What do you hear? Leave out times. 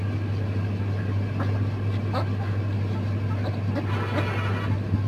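Ducks and chickens pecking and dabbling at chopped greens and vegetables on a plastic tarp, heard as scattered short clicks and pecks over a steady low hum.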